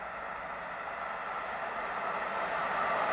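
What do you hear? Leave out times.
An EP09 electric locomotive hauling an express passenger train approaches at speed. Its rushing wheel-and-rail noise grows steadily louder.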